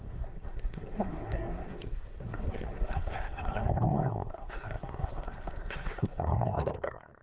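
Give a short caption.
Underwater water noise picked up through a camera housing: rushing and gurgling as the diver swims and handles a speared fish.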